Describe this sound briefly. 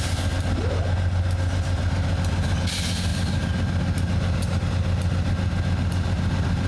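GE P32-8 diesel locomotive's 16-cylinder 7FDL engine idling steadily while standing: a strong low drone with a faint steady whine above it. A few short bursts of hiss come and go over the drone.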